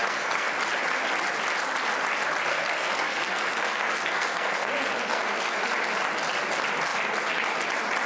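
Crowd applauding steadily: many hands clapping together in a dense, continuous patter that neither builds nor fades.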